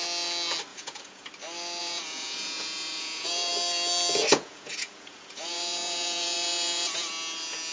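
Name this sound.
electric screwdriver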